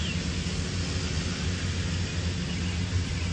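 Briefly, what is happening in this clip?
Outdoor background of a low, steady vehicle-traffic rumble.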